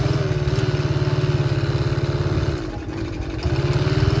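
Small motorcycle engine running while riding. Its note drops briefly about two and a half seconds in as the throttle eases, then picks up again.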